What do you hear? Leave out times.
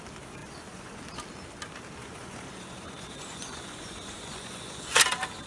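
Small cartridge gas camp stove being lit: a couple of light metal clicks early on as the pot settles on the burner.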